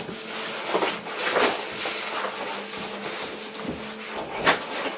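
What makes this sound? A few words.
backpack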